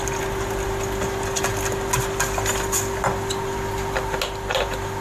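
Scattered light clicks and taps of a wire whisk and a milk carton against a stainless steel pot as more milk is added to béchamel sauce, more of them in the second half, over a steady low hum.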